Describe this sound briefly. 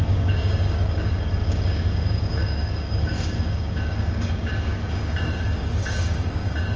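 Union Pacific freight diesel locomotives rumble past at close range.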